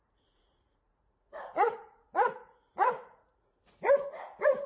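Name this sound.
dog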